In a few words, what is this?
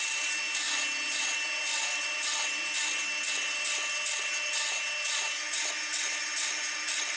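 mortiser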